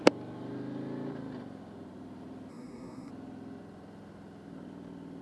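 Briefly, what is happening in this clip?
Harley-Davidson Street Glide's V-twin engine pulling away from a stop.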